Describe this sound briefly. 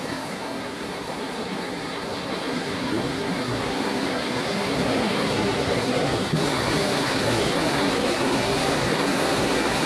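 Storm-driven sea surf breaking heavily against rocks, a continuous rush of water with wind buffeting the microphone.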